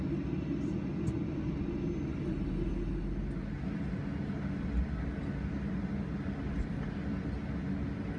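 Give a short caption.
Steady low cabin hum inside a Boeing 737-800 on the ground: engine and air-conditioning noise, even throughout, with a few steady low tones.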